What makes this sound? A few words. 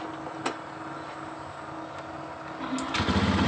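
scooter engine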